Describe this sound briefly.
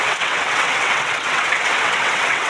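Hailstorm: hailstones and heavy rain pelting down in a dense, steady clatter on hard surfaces.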